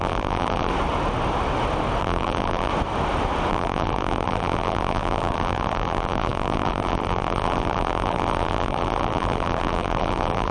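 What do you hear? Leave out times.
Steady rush of wind and the drone of a weight-shift microlight trike's engine and pusher propeller in cruising flight, heard through a wing-mounted camera's microphone.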